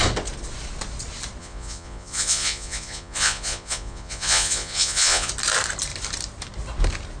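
Trading cards being flipped and slid against one another in the hand: a series of short, irregular papery swipes and crinkles about a second apart.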